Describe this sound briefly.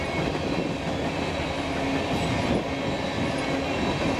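Steel open-top aggregate hopper cars of a freight train rolling past close by: a steady rumble of steel wheels on the rails, with a few steady ringing tones over it and occasional clicks.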